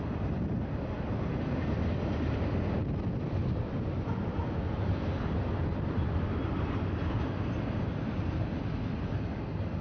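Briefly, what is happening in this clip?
Double-stack intermodal train's loaded container well cars rolling past, the steel wheels on the rails making a steady, unbroken noise.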